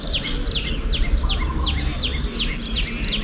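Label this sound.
insect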